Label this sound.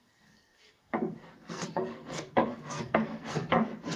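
woodworking tool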